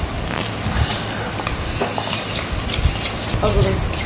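A metal spoon stirring thick semolina and buttermilk batter in a stainless steel bowl, with a few scattered light clicks of the spoon against the steel.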